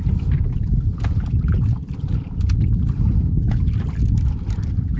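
Small boat on the water with a steady low rumble of wind buffeting the microphone, broken by a few light knocks and splashes.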